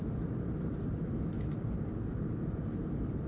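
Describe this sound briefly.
Steady cabin noise of an Airbus A380-800 in its climb after takeoff: its four Rolls-Royce Trent 900 engines and rushing air, heard from inside the passenger cabin.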